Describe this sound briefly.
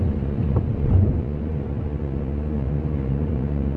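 Steady low rumble of a car driving at highway speed on wet asphalt, engine and tyre noise heard from inside the cabin.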